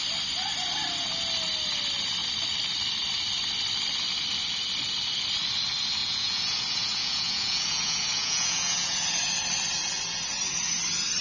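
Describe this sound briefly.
Toy quadcopter drone's propellers whining steadily as it hovers.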